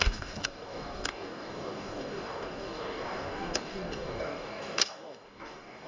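Bolt of a Silverback HTI spring-powered airsoft sniper rifle, set up as a pull bolt, being worked by hand. A few light metallic clicks come in the first second and more follow later, with a sharper click about five seconds in as the bolt locks. A steady murmur of background voices runs underneath.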